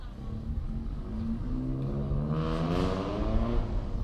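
A motor vehicle's engine accelerating on the street, its pitch rising steadily for about three seconds and loudest near the end, over a constant low traffic rumble.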